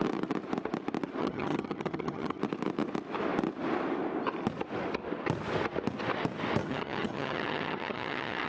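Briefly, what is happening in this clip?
A fireworks display in full barrage: a rapid, unbroken run of bangs and crackles from aerial shells bursting and rising.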